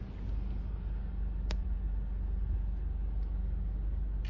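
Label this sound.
camera shutter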